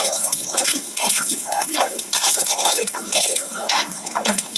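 Steel spatula scraping and clinking on a flat iron griddle, stirring halved boiled eggs in hot oil, in rapid irregular strokes over the sizzle of the frying.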